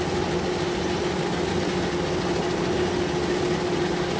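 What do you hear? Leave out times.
Rice combine harvester running steadily as its reel and cutter bar work through standing rice: a constant engine drone with a steady mid-pitched hum.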